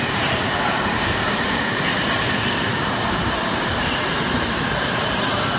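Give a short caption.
E7 series Shinkansen train pulling into the platform, slowing as it comes in: a steady rolling and running noise from the passing cars.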